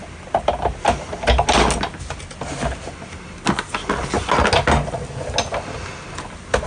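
Hands handling craft supplies on a tabletop: scattered light taps, knocks and plastic clicks as a die and cardstock are positioned on a die-cutting machine's plate and a plastic marker case is shifted. The loudest is a thump about one and a half seconds in.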